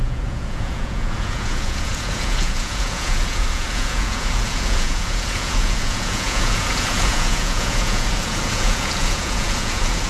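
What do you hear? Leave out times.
Car driving along a flooded, water-covered road, heard from inside the cabin: a steady low rumble of engine and tyres.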